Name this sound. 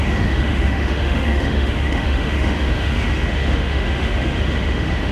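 diesel locomotive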